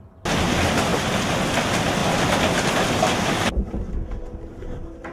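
Hailstorm pelting down: a dense, even hiss of falling hail and rain that starts abruptly about half a second in and cuts off sharply about three and a half seconds in. A faint steady hum follows.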